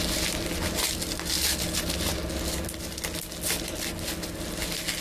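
Tissue-paper gift wrapping crinkling and tearing as it is pulled open by hand, a string of short irregular crackles.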